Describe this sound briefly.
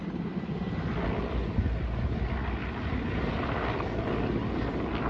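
Large firefighting helicopter flying overhead, its rotor and turbine noise steady and pulsing.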